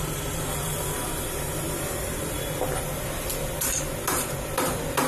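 A hand works beaten rice with lumpy jaggery and nuts in a stainless steel bowl. From about three and a half seconds in come four sharp knocks against the metal bowl, about two a second, as the jaggery lumps are broken up, over a steady low hum.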